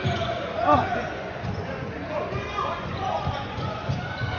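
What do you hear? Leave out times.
Basketball game in a large gym: the ball bouncing on the hardwood court amid shouts and chatter from players and spectators, echoing in the hall.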